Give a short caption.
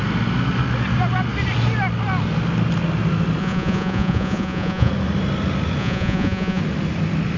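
Off-road 4x4 engines running under load on a grassy climb.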